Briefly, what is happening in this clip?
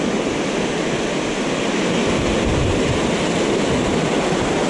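Small waves breaking and washing up a sandy beach: a steady rush of surf and swash.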